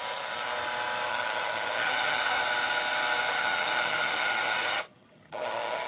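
Cordless drill motor whining at low speed as its twist bit bores into a polymer gun stock. The whine steps up about two seconds in, stops at about five seconds, then starts again briefly near the end.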